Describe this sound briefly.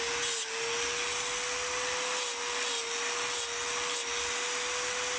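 Electric angle grinder running with a steady whine while its abrasive disc grinds water buffalo horn, giving a rasping hiss; the whine dips in pitch several times as the disc is pressed harder into the horn.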